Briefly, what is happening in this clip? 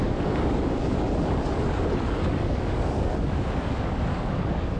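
Wind rushing over an action camera's microphone as a skier runs downhill, a loud, steady roar of air and snow.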